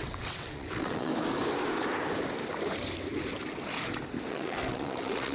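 Small waves washing onto the beach with wind on the microphone, the rushing noise swelling suddenly about half a second in as a beachcasting rod is swung through a cast.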